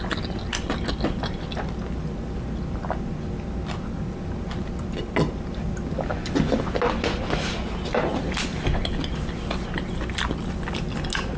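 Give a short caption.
Close-up eating sounds: a metal fork clinking and scraping on a ceramic plate, with chewing and mouth sounds of omelet and waffle.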